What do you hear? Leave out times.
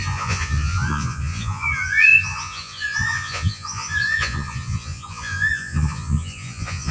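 Birds chirping over and over in short, quick rising notes.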